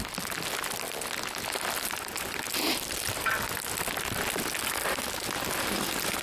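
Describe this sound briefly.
Skis sliding and crunching over snow.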